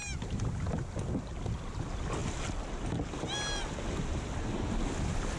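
Wind buffeting the microphone over the wash of surf on the beach. Two short high-pitched calls rise and fall, one at the start and one about three and a half seconds in.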